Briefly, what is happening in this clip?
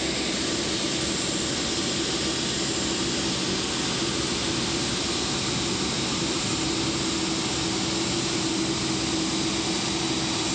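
Boeing 747-8 freighter's four GEnx turbofans running at taxi power: a steady rushing jet noise with a thin high whine and a low hum.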